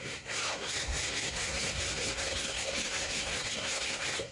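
Sandpaper on a flat block rubbed in quick, even back-and-forth strokes, about four a second, over the engine's metal intake manifold mating surface to level it for a new gasket. The strokes stop just before the end.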